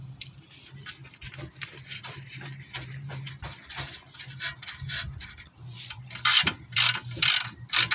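Ratchet wrench clicking as the nut on the lower control arm's ball joint is backed off. A run of louder, sharper clicks comes about six seconds in.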